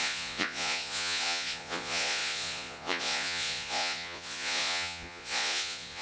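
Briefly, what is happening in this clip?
Metal rakes scraping across compacted dirt and straw in repeated strokes, with a few sharp clicks of the steel tines.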